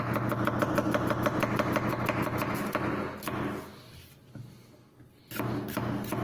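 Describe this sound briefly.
Chinese vegetable cleaver chopping a red bell pepper on a wooden cutting board.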